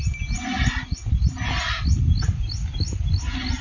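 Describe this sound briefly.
A water buffalo being hand-milked into a plastic jug.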